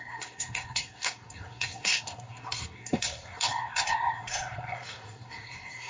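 Spoons and forks clinking and scraping against ceramic plates while people eat, in quick irregular clicks, the loudest about two seconds in. A drawn-out animal call with falling pitch sounds faintly in the background in the second half.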